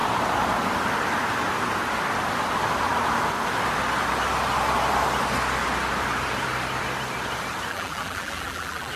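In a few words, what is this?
fountain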